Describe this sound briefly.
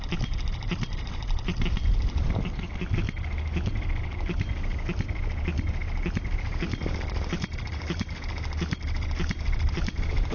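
RETROL & OKMO B01 Ball Top model engine, a 3.6cc water-cooled single-cylinder four-stroke hit-and-miss petrol engine, running.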